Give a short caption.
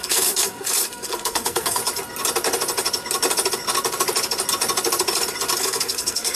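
A hand tool scraping and shaving a wooden axe handle clamped in a vise.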